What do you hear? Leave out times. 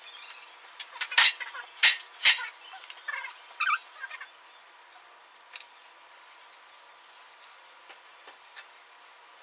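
Paintbrush scrubbing paint onto rough weathered pallet boards, in spells of quick back-and-forth strokes with occasional squeaks from the bristles on the wood.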